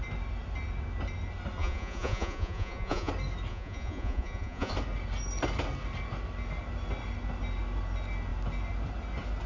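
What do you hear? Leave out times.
Metra commuter train of bilevel gallery cars rolling past, with a low diesel rumble and the wheels clicking over rail joints.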